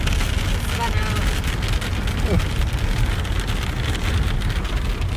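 Steady rain and wet-road tyre noise with the low, even rumble of a moving car, heard from inside the car.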